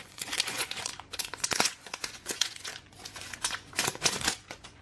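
Foil wrapper of a Pokémon trading-card booster pack being torn open and crinkled by hand, a run of irregular crackling rustles that eases off near the end as the cards come out.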